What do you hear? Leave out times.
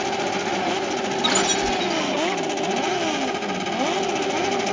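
Several sport motorcycles revving in place together, their engine notes overlapping as they climb and fall again and again over a steady running tone.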